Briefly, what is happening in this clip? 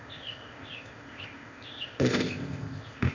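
A basketball bouncing on a concrete driveway.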